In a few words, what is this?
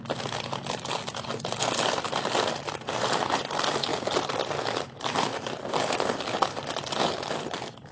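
plastic bag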